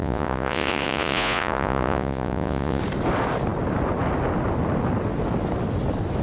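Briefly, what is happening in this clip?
Wind buffeting the microphone of a camera carried downhill on a ski run: a loud, steady low rumble.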